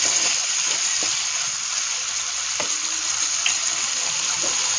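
Small whole fish sizzling steadily as they fry in hot oil in a metal kadai, with a few light knocks of a wooden spatula against the pan.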